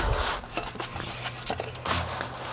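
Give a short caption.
Scattered plastic clicks and scraping as a portable air conditioner's flexible exhaust hose is twisted onto its reverse-threaded window adapter plate, over a low steady hum.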